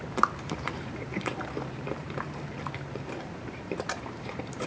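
A person chewing a mouthful of ham, fried marshmallow Peeps and chocolate-covered jelly beans: soft, wet clicks and smacks close to the microphone, with a sharper one about half a second in.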